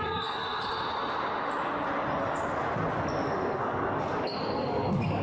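Athletic shoes squeaking briefly several times on a wooden sports-hall floor as volleyball players shift their feet, over a steady din.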